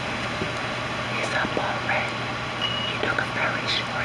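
A woman whispering softly, with a few small sharp clicks a little after three seconds in.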